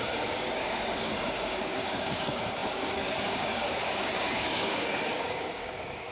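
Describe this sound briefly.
HŽ low-floor multiple-unit passenger train approaching and passing close by on the rails.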